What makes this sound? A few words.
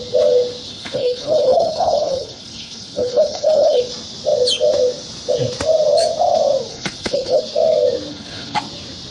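dove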